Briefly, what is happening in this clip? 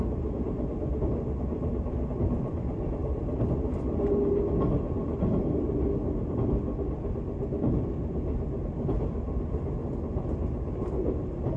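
KiHa 185 series diesel train under way: a steady rumble of the diesel engine and the wheels running on the rails.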